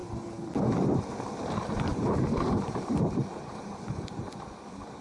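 Wind buffeting the microphone in irregular rumbling gusts, strongest in the first half and easing off in the last couple of seconds.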